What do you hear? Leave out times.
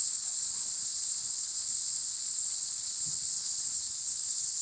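A loud, steady, high-pitched drone of a jungle insect chorus. A few faint chirps and soft low knocks come and go beneath it.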